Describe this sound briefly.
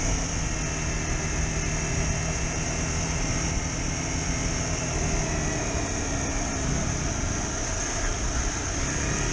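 Single-cylinder motorcycle engine under way, its note rising and falling several times as the rider works the throttle and gears, over a steady low wind rumble.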